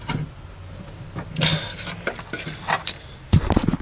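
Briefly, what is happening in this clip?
Hand working among the wiring and parts of a car's engine bay: scattered clicks and light knocks of plastic and metal being handled.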